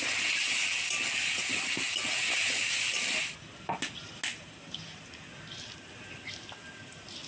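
Potato cubes sizzling in hot oil in an aluminium kadai, with the clicks and scrapes of a spatula stirring them. The sizzle cuts off suddenly about three seconds in, and two sharp knocks follow about half a second apart.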